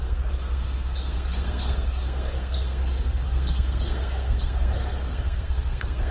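A small songbird singing a fast run of short, high chirps that each sweep downward, about three a second for some five seconds. Under it is a steady low rumble, and a single sharp click comes near the end.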